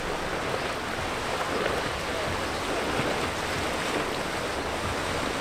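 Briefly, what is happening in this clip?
Steady rushing and churning of rough, turbulent canal water and a powerboat's wake, with wind buffeting the microphone.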